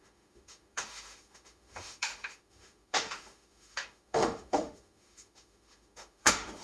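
Short cut pine blocks knocking and clacking against each other and the saw table as they are gathered and stacked by hand: a series of irregular wooden knocks, the loudest about six and a half seconds in.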